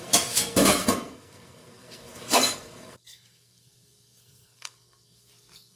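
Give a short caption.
Kitchen knife slicing green onions on a wooden cutting board.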